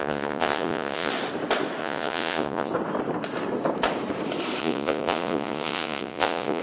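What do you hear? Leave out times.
Fireworks and firecrackers going off without pause: a continuous din of many overlapping bangs.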